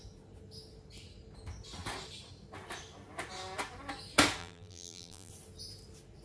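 Cylindrical filter being pulled out of a tower air purifier's plastic housing: scattered plastic clicks and rubbing, a short squeak as it slides free, and one sharp knock about four and a half seconds in.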